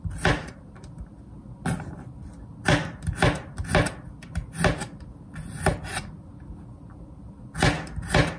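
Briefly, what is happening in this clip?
Chef's knife chopping garlic cloves and small green onions (jjokpa) on a cutting board, each cut ending in a sharp knock of the blade on the board.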